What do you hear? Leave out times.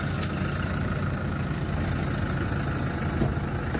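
Diesel Jeep Liberty's 2.8-litre four-cylinder turbodiesel idling steadily.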